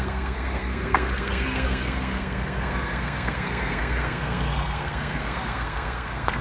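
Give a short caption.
Vehicle engine running while driving along a road.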